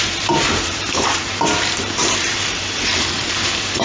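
Wooden spatula stirring mushrooms and potato pieces in a speckled enamel wok. It scrapes and knocks against the pan in about five short strokes, the last the loudest, over a light frying sizzle.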